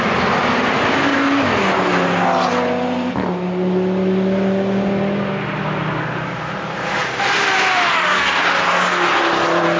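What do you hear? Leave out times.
Audi cars passing at speed on a race track one after another, engines revving hard.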